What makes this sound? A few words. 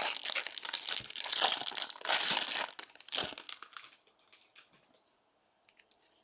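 card pack wrapper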